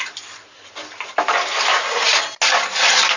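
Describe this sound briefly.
A cloth rubbing and buffing paste wax onto a table saw's metal top and a melamine-faced fence: scrubbing strokes that come and go, with short pauses.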